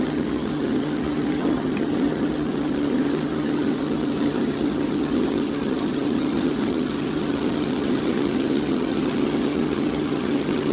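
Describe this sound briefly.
A fishing boat's twin engines running steadily: an even, unbroken drone.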